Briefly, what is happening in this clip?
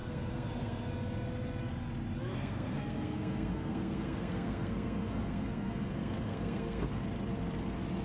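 ASV RT-40 compact track loader's diesel engine running steadily, heard from inside the cab as the machine drives with a loaded bucket.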